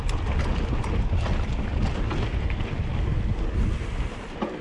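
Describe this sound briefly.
Wind rumbling on a GoPro action camera's microphone as a mountain bike rolls along a trail at speed, with tyre noise and scattered clicks and rattles from the bike.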